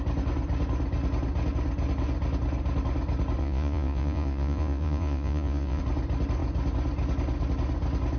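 Exhaust of a 2008 Ford Mustang Bullitt's 4.6-litre V8 idling steadily, a loud low burble from the tailpipes.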